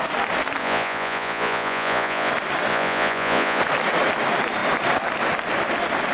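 Stadium crowd and players applauding, a dense, steady clapping.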